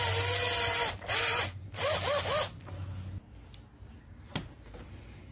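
Cordless DeWalt drill running in trigger bursts, drilling into the rivet on the base of a die-cast toy car: one run of about a second that spins up and winds down, then a few quick short pulses. A single sharp click follows near the end.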